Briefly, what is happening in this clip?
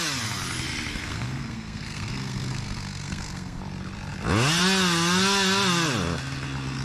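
Petrol chainsaw idling and being revved to full throttle in about six bursts as it cuts wood.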